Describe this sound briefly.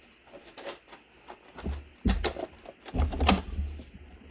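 Scattered clicks and knocks as a TRULAP 8552 adjustable dumbbell is handled and lowered into its base.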